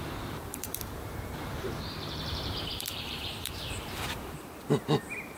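Forest ambience with bird calls, broken by a few sharp clicks and snaps, paired and single, as of a stick being twisted in the hands. A few soft low thuds and thin chirps come near the end.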